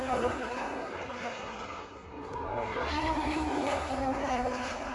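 Two Formula 1 cars going past one after the other, their 1.6-litre turbocharged V6 engines at high revs. Each engine note falls steadily in pitch as the car passes: the first near the start, the second from about halfway through.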